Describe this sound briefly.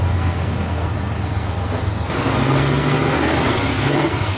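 Tatra 6x6 trial truck's diesel engine working hard up a steep dirt bank.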